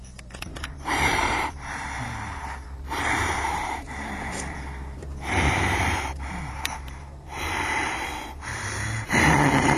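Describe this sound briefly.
A person breathing heavily close to the microphone.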